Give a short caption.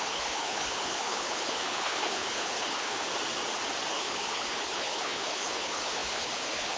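Mountain stream water rushing over rocks at a waterfall.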